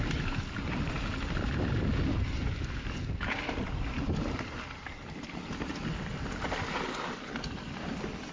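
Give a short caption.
Mountain bike riding down a dirt trail: wind buffeting the camera microphone over the tyres rolling on dirt. Frequent short knocks and rattles come as the bike goes over bumps.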